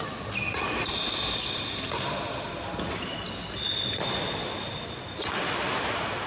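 Badminton rally: rackets strike the shuttlecock with sharp cracks, about five hits spaced a second or more apart. Short high squeaks from shoes on the court floor come between the hits.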